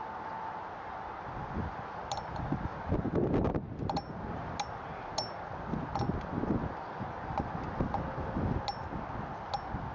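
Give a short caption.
Irregular light metallic clinks, a dozen or more, each ringing briefly, over gusts of wind rumbling on the microphone.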